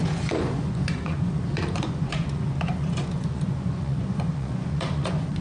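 Scattered small plastic clicks and taps as Ethernet cables' RJ45 plugs are handled and pushed into the ports of a small network switch, over a low steady hum.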